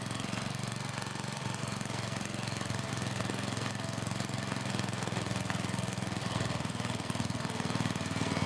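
Older single-cylinder Briggs & Stratton small engine with a one-piece Flo-Jet carburetor running at idle while its idle speed screw is turned with a screwdriver. The pitch wanders slightly and it gets a little louder near the end as the idle speed changes.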